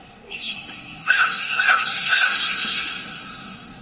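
Wild birds singing by a wooded lake: scattered short chirps, then a louder run of about five quick arching notes from about a second in, lasting a second and a half.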